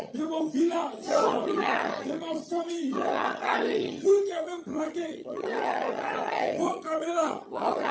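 A small congregation praying aloud all at once, many loud voices overlapping in shouted, fervent prayer.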